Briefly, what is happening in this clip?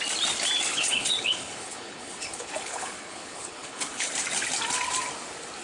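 Scarlet ibis bathing in a shallow pool, beating its wings in the water.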